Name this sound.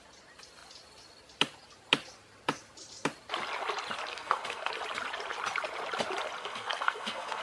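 stream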